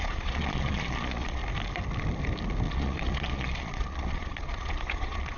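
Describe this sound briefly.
Steady wind buffeting on the microphone and road noise from a vehicle travelling along a rough asphalt road, with a steady thin hum and scattered clicks and rattles.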